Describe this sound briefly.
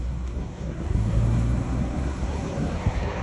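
Road traffic noise with a vehicle engine rumbling, recorded from a car on the road, with faint indistinct voices.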